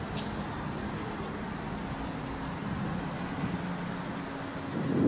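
A steady low mechanical drone with a faint hum over outdoor background noise, swelling louder briefly near the end.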